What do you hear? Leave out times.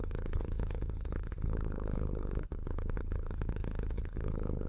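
A domestic cat purring loudly.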